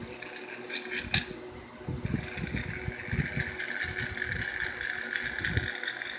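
Small electric motor and plastic gears of a Trackmaster toy engine whirring steadily as it runs with its wheels spinning freely in the hand, with a sharp click about a second in and light knocks from handling the toy.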